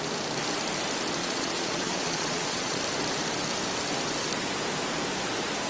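Low, steady hiss of background noise with no distinct sound: room tone.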